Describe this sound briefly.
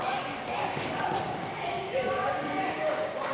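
Basketballs bouncing, several separate bounces, among overlapping voices talking.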